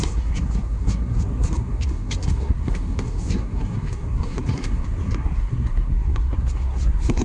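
A tennis rally on a hard court: a loud, close racket-on-ball hit right at the start, then a run of sharper, fainter ball hits and players' footfalls. A steady low rumble lies under it.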